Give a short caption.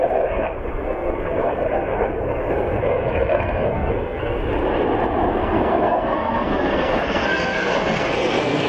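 Two MiG-29 fighter jets' twin RD-33 turbofans heard in flight: a continuous jet rumble with a slowly sweeping, phasing tone.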